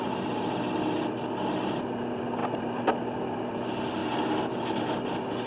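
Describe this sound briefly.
Wood lathe turning a walnut piece while a gouge cuts into its spinning face: a steady scraping hiss of the tool taking shavings, over a steady low hum.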